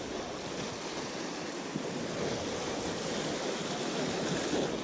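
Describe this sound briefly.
Sea surf washing and breaking against rocks, a steady rush of water, with some wind on the microphone.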